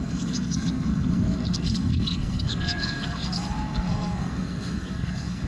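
Sheep bleating faintly in the distance over a steady low rumble, with high bird chirps and a single thump about one and a half seconds in.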